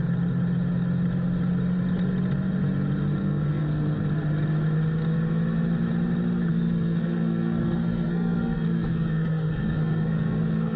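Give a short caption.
Dirt-track race car engine at racing speed, heard from inside the cockpit.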